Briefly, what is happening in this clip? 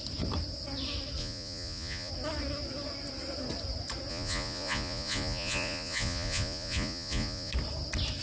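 Steady high insect chirring throughout.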